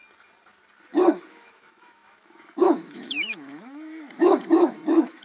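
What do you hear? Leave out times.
Large shepherd dog barking powerfully.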